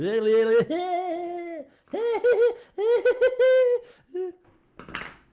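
A man's voice making wordless sounds: it climbs from a normal pitch into a high falsetto and holds there, then breaks into several short, arching high-pitched yelps, followed by a short breathy noise near the end.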